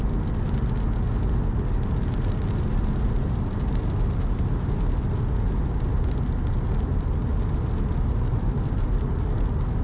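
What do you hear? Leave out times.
Car driving on a wet road in the rain: a steady, loud low rumble of engine and tyre noise, with faint scattered ticks above it.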